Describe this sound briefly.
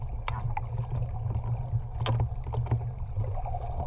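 Sea water heard through a submerged microphone near the surface: a steady low rumble of moving water, with scattered sharp clicks and crackles throughout.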